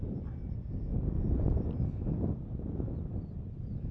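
Gusty wind buffeting the microphone, with the faint, thin high whine of an E-flite Beechcraft D18 electric RC model plane in flight.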